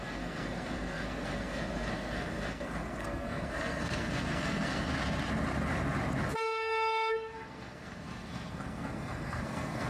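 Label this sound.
diesel locomotive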